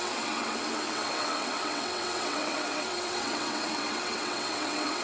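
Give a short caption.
Benchtop drill press spinning up, running with a grinding bit that grinds down the rough edge of a jigsaw-cut hole in acrylic glass.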